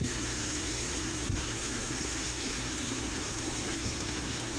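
Steady outdoor background hiss with two soft low thumps, about a quarter second and one and a half seconds in.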